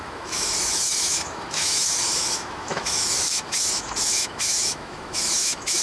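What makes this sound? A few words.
aerosol spray can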